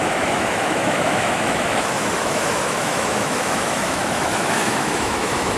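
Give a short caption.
Steady rush of creek water pouring over a small ledge rapid and churning into white water, with the creek running higher than normal.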